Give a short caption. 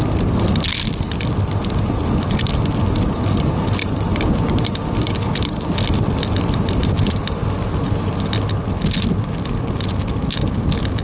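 Ride noise picked up by a camera mounted on a moving bicycle on a paved trail: a steady rumble of tyres and wind on the microphone, with frequent irregular clicks and rattles as the bike goes over bumps.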